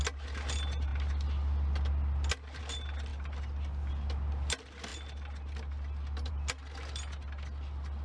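Push mower's small single-cylinder engine running, a loud low rumble that builds slowly and then drops off sharply about every two seconds, with light clicks and clinks over it.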